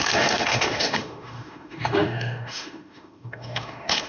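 Trading cards being handled: a few faint clicks and short rustles as cards and their foil pack wrapper are slid and shuffled, with a sharper click near the end.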